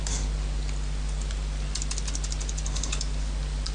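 Computer keyboard typing: a single click early on, then a quick run of keystrokes in the middle and a couple more clicks near the end, as a file name is typed in. A faint steady low hum sits underneath.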